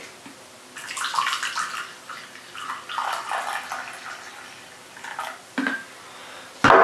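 Coffee poured from a French press into a ceramic mug, a soft splashing stream in two spells, then a couple of light clinks and one sharp knock near the end, the loudest sound.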